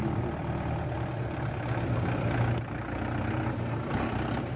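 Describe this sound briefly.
Tractor diesel engines running steadily, as a Mahindra Yuvo 415 DI tractor pulling a loaded trolley comes up close.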